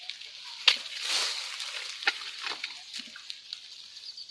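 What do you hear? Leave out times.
Dry grass and cane stalks rustling and crackling as a tuskless bull Asian elephant handles and feeds from a pile of fodder with its trunk, with a few sharp snaps.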